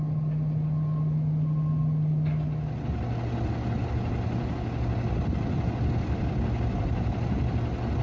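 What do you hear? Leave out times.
Garbage truck's Cummins ISL diesel engine running the hydraulics as the packer panel cycles.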